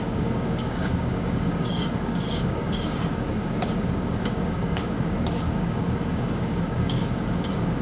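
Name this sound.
wok stirring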